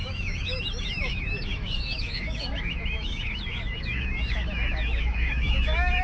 A lot of people put the cage hanging from a tree, Birdcage birds chirping, Binaural recording, Zoom H6+ Soundman OKM II